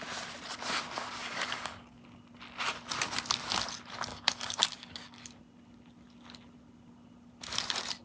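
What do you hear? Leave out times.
Irregular crinkling and rustling, like something being handled, coming and going in bursts.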